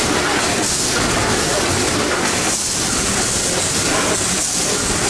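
Vertical triple-expansion steam pumping engine running: a steady hiss of steam and machinery with a slow beat about every two seconds.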